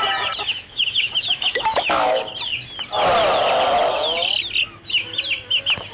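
Domestic chicks peeping, with many short, high, downward-sliding cheeps in quick succession. A lower, longer clucking call comes in about halfway through.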